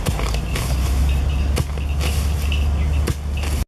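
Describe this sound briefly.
A steady low rumble, with sharp separate knocks from a wooden stick being driven into hard dirt to dig a hole.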